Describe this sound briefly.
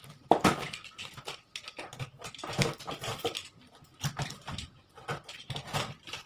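Irregular tearing, scraping and crinkling of tape and packaging as the taped end of a fishing-rod shipping tube is picked open by hand, in uneven bursts with short pauses.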